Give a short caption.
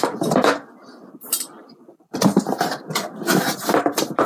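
A cardboard box being opened by hand.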